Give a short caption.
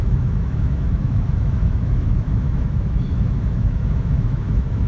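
Steady low rumble of a car driving along a highway, heard from inside the cabin: tyre and engine noise.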